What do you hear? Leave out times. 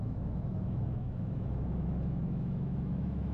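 Saen Saep canal passenger boat underway: its diesel engine runs steadily with a low hum, under the loud rush of water and wind on the microphone.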